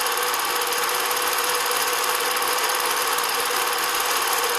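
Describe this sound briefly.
Cine film projector running: an even, unchanging mechanical whirr with a few steady hums in it.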